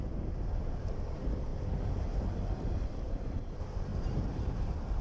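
Steady wind buffeting the microphone of a moving Honda Click 125 scooter, a dense low rumble, with the scooter's engine running underneath.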